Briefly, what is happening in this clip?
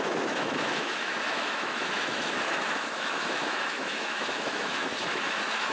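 Case IH 9370 Steiger tractor's diesel engine running steadily under load while pulling a disk ripper through corn stalks.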